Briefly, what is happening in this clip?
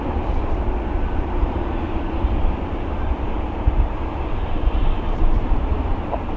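Jet engine noise of a Boeing 787-9 with GEnx-1B engines on final approach: a steady, distant rumble. A heavy low rumble of wind on the microphone comes and goes over it.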